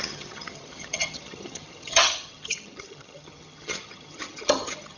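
Close-up chewing with small wet mouth clicks, and a couple of sharper clatters, one near the end, as a fork goes into food on a plate.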